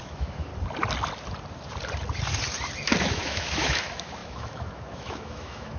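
Water sloshing and dripping as a magnet-fishing rope is hauled hand over hand out of a ditch, with a few small knocks and wind rumbling on the microphone. A louder rush of water noise comes about two seconds in.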